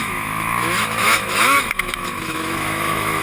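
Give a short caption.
Yamaha Banshee quad's two-stroke twin engine revving up and down over and over as the throttle is opened and closed, with occasional short knocks.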